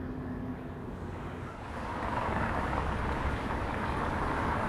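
A car driving: a steady low engine rumble, with a louder rush of tyre and engine noise swelling up about two seconds in as the car draws up.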